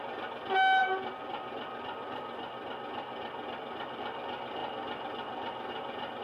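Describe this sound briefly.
DCC sound decoder in a model Class 37/9 diesel locomotive, playing a Mirrlees engine sound through an EM2 speaker: the engine runs steadily.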